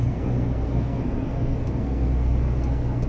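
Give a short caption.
Steady low drone of a MAN truck's engine and tyres at motorway cruising speed, heard inside the cab.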